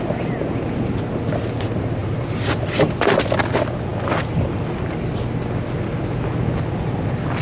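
Footsteps crunching on gravel, with a quick run of crunches about two and a half seconds in, over a faint steady background hum.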